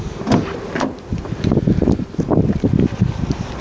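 Driver's door of a Volvo V50 being opened: two sharp clicks about half a second apart, then irregular knocks and rustling as the door swings open.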